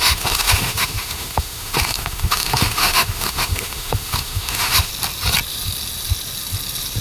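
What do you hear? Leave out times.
Mountain bike rolling over a gravel trail, with a low rumble throughout.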